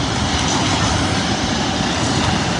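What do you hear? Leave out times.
Steady vehicle engine noise, an even rumble and hiss with no distinct events.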